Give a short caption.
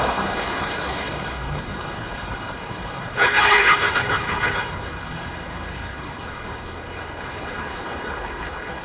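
Car horns honking repeatedly: a few long blasts.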